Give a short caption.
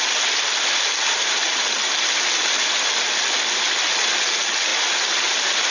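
Heavy rain falling on a car, heard from inside the cabin as a steady, even hiss.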